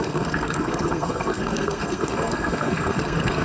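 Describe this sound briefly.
Underwater sound around a scuba diver.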